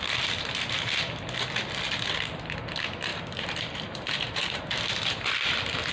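Thin clear plastic bag crinkling in the hands, a run of irregular crackly rustles, as a bag of small plastic ludo pawns is handled; one sharper crackle about five and a half seconds in.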